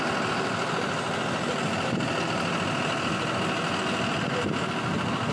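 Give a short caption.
Farm tractor engine running steadily on the move.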